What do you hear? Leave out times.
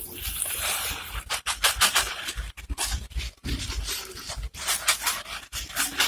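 Dry bird seed mix of millet and sunflower seeds pouring into a bowl and being stirred by hand, with plastic rustling: a run of rustling and pattering noise that stops and starts in short bursts.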